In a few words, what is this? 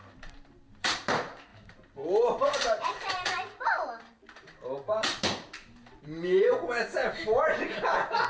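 toy blaster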